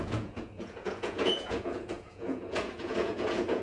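Rattling and knocking of things being moved about inside an open refrigerator, with one short, bright clink about one and a half seconds in.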